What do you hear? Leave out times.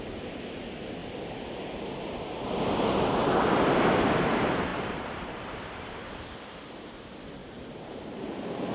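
Pacific Ocean surf breaking and washing up the beach in repeated swells, the rush rising and falling as each wave comes in.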